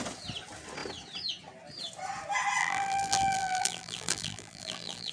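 Farmyard fowl: a rooster crows once, a held call about halfway through, over many short high chirps repeating throughout. A few sharp claps come from pigeons flapping their wings.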